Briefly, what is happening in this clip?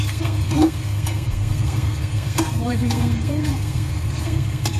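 Perforated metal spatula scraping and clinking against a metal kadhai as egg bhurji is stirred, with frying sizzle from the pan. The scrapes and taps come irregularly all through, over a steady low hum.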